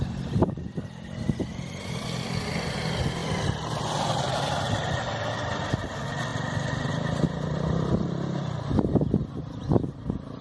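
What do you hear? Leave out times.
Street traffic: motor vehicles running past.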